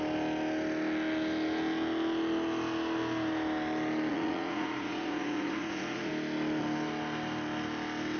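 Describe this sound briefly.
Modified pulling tractor's engine running at full throttle under load while dragging a weight sled: a loud, steady high-revving note.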